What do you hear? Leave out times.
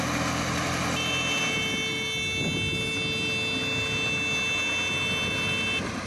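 Tractor engine running steadily while it pulls a small round hay baler through the field.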